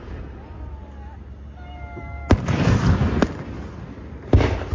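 Aerial fireworks shells bursting: three sharp booms about a second apart, with dense crackling between the first two.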